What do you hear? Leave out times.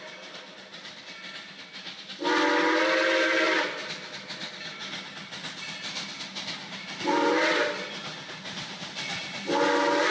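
Steam locomotive's whistle blowing the grade-crossing signal as the train approaches: long, long, short, long, each blast holding several tones at once.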